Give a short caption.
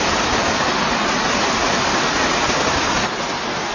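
Small waterfall pouring into a rock pool: a steady, dense rush of falling and splashing water.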